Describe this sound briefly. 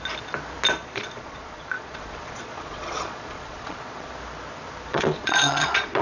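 Metal spoon clinking and scraping against a ceramic rice bowl as rice is stirred into water, each strike ringing briefly.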